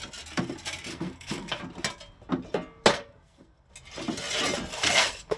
Sound effects > Objects / House appliances
Tool Sounds
Me putting my hans on some gardening tools.